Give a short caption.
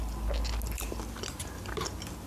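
A person chewing a mouthful of food close to the microphone, with a handful of sharp wet mouth clicks and smacks.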